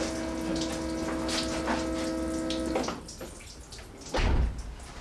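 Land Rover Td5's electric fuel pump priming with a steady whine while diesel sprays and splashes from a loose fuel line. The whine stops suddenly about two and a half seconds in, followed by light clattering and one heavy thump.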